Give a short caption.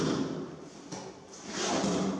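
A trowel scooping tile adhesive from a plastic bucket, scraping against its sides, and dollops of adhesive slapped onto the floor.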